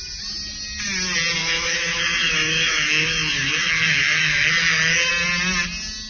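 Handheld electric rotary tool spinning a sanding band on a sanding drum, running freely, then sanding a metal block from about half a second in for some five seconds: louder, its whine dropping a little in pitch and wavering under load. Near the end it is lifted off and runs freely again.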